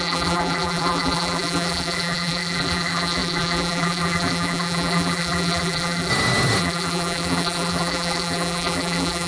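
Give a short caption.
Boeing 757's Rolls-Royce RB211-535 turbofan running steadily on a ground engine run: an even jet roar under several steady high-pitched whines.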